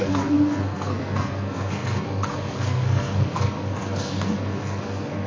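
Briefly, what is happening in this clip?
Computer mouse scroll wheel clicking in quick irregular runs, over a steady low electrical hum.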